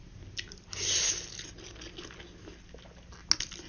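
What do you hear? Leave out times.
A person eating instant noodles from a fork, close to the microphone.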